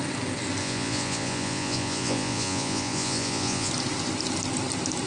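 Egg omelette frying in oil in a non-stick pan: a steady sizzle with scattered small pops.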